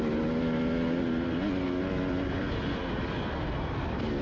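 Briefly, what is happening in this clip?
KTM two-stroke dirt bike engine running under load, its pitch rising and falling as the throttle is worked and gears change.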